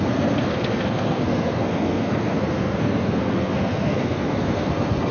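Swollen flood river rushing past, a steady loud noise of fast muddy water.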